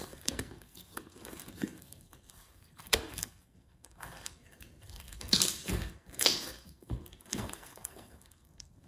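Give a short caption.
Thick glossy slime being squeezed and kneaded by hand, with wet squelches and sharp pops as trapped air is pressed out. The sounds come in irregular bunches, with a couple of short lulls.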